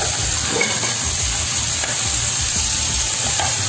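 Pork ribs frying in hot oil with sautéed garlic, onion and ginger, sizzling steadily while a spatula scrapes and turns them over in the pan in irregular strokes.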